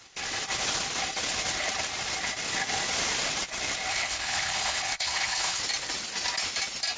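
Scrubbing the greasy stainless steel top of a gas stove with a scrub pad: a steady scratchy hiss with a couple of sharp clicks a little past halfway, fading near the end.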